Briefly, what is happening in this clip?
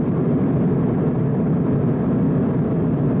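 Airbus A330-200 cabin noise in cruise flight: a steady, low, even roar heard from inside the cabin.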